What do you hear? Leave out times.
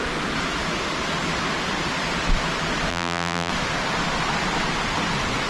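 Waterfall falling in a steady, even rush of water noise, heard up close.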